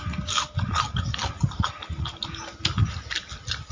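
Crispy fried potato-and-starch snack crunching, with irregular crackles over low thuds, as when it is bitten and chewed.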